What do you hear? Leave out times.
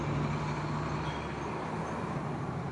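Fire trucks driving past with their engines running, a steady low hum over road noise.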